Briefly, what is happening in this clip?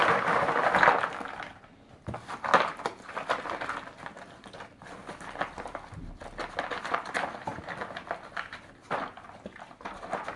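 A dog rummaging in a cardboard yogurt-pot tray used as a puzzle feeder: cardboard rustling and scraping, with bites and crunchy chewing of dry treats.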